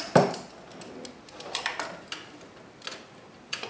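Metal hand tools clinking and clacking against metal as a wire is fastened back onto the alternator's positive terminal post: two sharp clanks near the start, then lighter scattered clicks.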